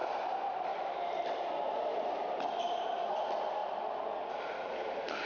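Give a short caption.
Pickleball paddles popping against the plastic ball, with ball bounces, in many sharp hits through the rally. They echo in a large indoor hall over a steady din of other games and distant voices.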